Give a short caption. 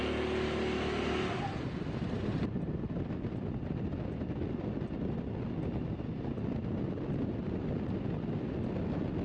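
125 cc scooter being ridden at road speed: engine drone under wind rushing over the microphone.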